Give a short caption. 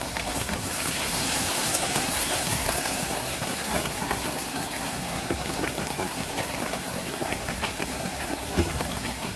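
Battered banana fritters deep-frying in plenty of hot oil in a pan: a steady bubbling sizzle, dotted throughout with small crackles and pops.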